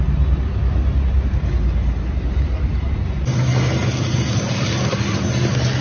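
Workshop machinery: a steady low motor hum, then an abrupt change about halfway through to a loud, even hiss over a steady hum.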